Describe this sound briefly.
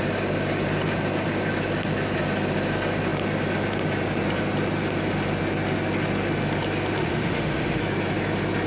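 Steady hum with an even rushing hiss of water and bubbles from a running Red Sea Max 130D all-in-one reef aquarium.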